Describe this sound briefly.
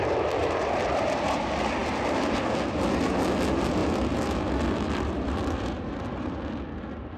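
Airplane flying past.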